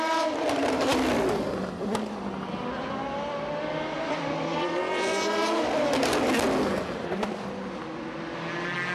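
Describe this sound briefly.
Endurance race cars passing one after another close by, several loud passes with engine pitch falling and rising as they brake, downshift and pull away. Some engine sound hangs on steadily between passes.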